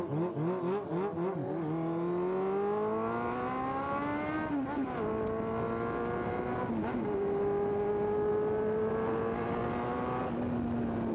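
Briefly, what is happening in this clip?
Suzuki GSX750F's inline-four engine with a full aftermarket exhaust, heard from the rider's seat, pulling away from a stop and accelerating.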